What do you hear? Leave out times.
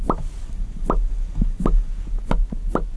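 Close-miked wet, sticky sounds of lipstick and lip gloss being worked over the lips: scattered sharp clicks.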